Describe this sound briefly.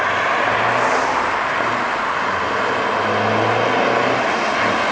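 Heavy trucks, Scania tractor units among them, driving past one after another on open exhausts; the engine sound swells and fades with three passes.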